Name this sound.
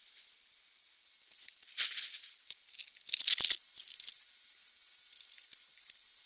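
ambient noise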